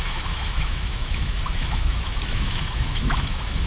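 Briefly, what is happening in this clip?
Wind rumbling on the microphone and water lapping against a kayak's hull, with a few faint light ticks.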